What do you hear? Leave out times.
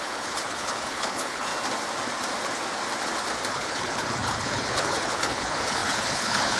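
Heavy summer rain pouring steadily, a dense hiss of drops on leaves and roofs.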